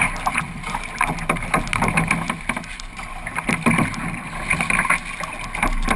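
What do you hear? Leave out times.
Kayak being paddled through choppy water, heard from a camera on its bow deck: a steady wash of water against the hull broken by frequent, irregular splashes and slaps of spray.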